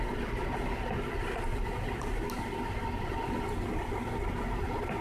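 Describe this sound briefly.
Etching solution sloshing faintly in a plastic tray as the tray is rocked to agitate a copper circuit board.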